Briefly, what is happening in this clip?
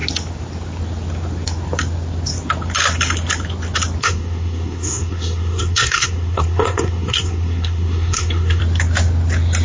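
Irregular sharp clicks and clacks of a First Gear model rear-loader garbage truck being handled, as small plastic toy carts are hooked onto its rear tipper and knocked against it. A steady low hum runs underneath.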